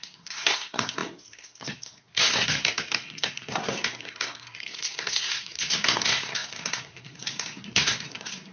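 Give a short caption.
Metal Beyblade spinning tops being launched onto a plastic tray and spinning there, giving many sharp clacks as they strike each other and the tray rim, with several longer rasping bursts from the launcher.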